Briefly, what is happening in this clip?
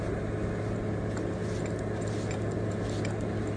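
Steady low mechanical hum, with faint scattered clicks and rustles as the greasy hydraulic cab-jack pump is handled and wiped with a paper towel.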